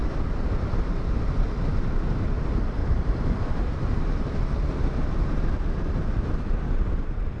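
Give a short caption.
KTM 390 Adventure's single-cylinder engine running at a steady cruise, heard from the rider's seat together with wind and road noise.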